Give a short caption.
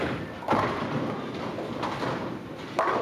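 Tenpin bowling ball rolling down a wooden lane.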